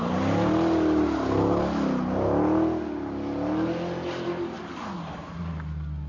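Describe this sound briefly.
Dodge Challenger SRT Hellcat's supercharged V8 revving hard while the rear tires spin and squeal in a burnout and donuts, the squeal wavering up and down in pitch.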